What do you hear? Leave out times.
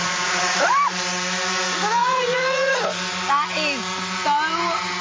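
Multirotor drone hovering, its propellers giving a steady hum of one even pitch.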